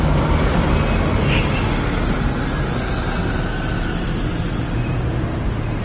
Ak, Bogotá, Colombia - Gasolinera Autopista 30
This is the only gas station that can be found in the San Miguel neighborhood, it is an open and comfortable space for the movement of cars. This gas station is located right on Highway 30, therefore, the fundamental sound found is loud traffic, on this highway all kinds of vehicles pass, especially those with heavy loads. The most recognizable sound signals of the place are the passage of ambulances, the passage of motorcycles and other vehicles. A lot of people gather in this space because there is a bus stop, but they cannot be heard because the sound emanating from the cars is louder. As a sound signal we find the noise that the pavement makes when it shakes when quite heavy vehicles pass, and also the sound of the metal covers of the aqueduct and the pipes that are under the gas station.